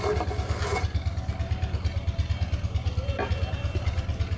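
An engine idling steadily, running with a quick, even low pulse. Over it, a wooden spatula scrapes rice from an aluminium pot into a clay bowl, with one sharper knock a little past three seconds in.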